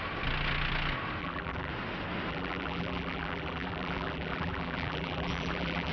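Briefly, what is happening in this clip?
Steady running noise of food-processing conveyor machinery, an even mechanical drone.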